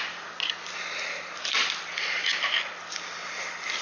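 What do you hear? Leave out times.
Steel tools clinking, knocking and scraping against the valve springs and keepers in the valve chamber of a Ford flathead V8 block, in irregular sharp strikes.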